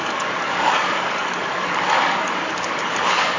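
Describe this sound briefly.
Steady road and tyre noise heard from inside a moving car.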